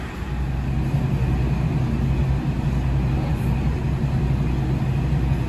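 KiHa 40 diesel railcar's engine running, heard from inside the carriage: a steady low drone that grows louder about half a second in.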